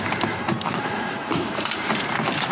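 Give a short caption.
Hand socket ratchet clicking as it backs out the under-panel bolts.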